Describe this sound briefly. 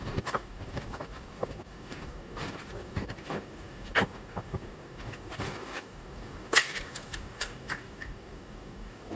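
Household handling noises.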